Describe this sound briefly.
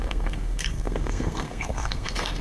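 Close-miked chewing and crunching of crispy fried food, a steady run of crackly bites.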